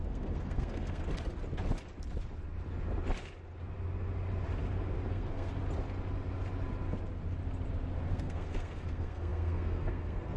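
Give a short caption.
A bus running on the road, heard from inside at the window: engine drone and road noise.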